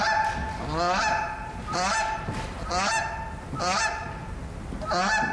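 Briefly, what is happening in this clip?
A goose honking.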